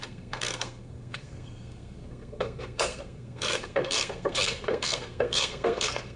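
A socket ratchet driving the mower's engine-housing mounting screws: short bursts of metallic ratchet clicking as the handle swings back and forth. There are two soft strokes near the start, then about ten quicker strokes from about two and a half seconds in.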